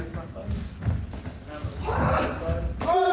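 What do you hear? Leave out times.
Indistinct voices echoing in a large hall, with a few sharp thumps scattered through: kicks landing on taekwondo sparring chest protectors.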